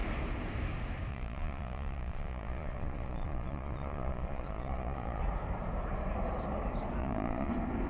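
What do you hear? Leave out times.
Twin General Electric J79 turbojets of an F-4E Phantom II in afterburner as the jet climbs away.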